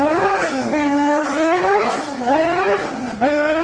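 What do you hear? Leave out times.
Race car engines running hard at high revs, the pitch rising and falling through gear changes and as the cars pass.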